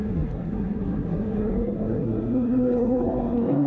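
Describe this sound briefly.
Toyota Supra's turbocharged 3.0-litre inline-six engine being driven, its note rising and falling with the throttle.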